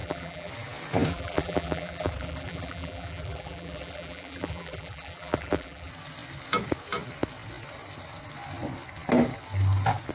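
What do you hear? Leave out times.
Chicken pieces sizzling in a thick sauce cooked down in a nonstick frying pan, as the sauce reduces toward dry.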